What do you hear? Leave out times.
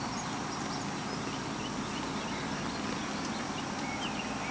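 A sounder of feral hogs feeding and jostling on bare dirt: grunting and scuffling hooves.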